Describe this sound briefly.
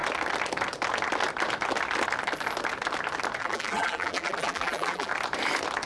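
Audience applauding: many hands clapping at once, steadily.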